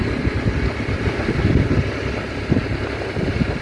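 Wind buffeting a phone microphone as a rough, fluttering rumble, over a motor scooter's engine running.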